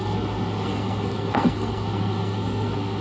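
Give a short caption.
Steady low room hum.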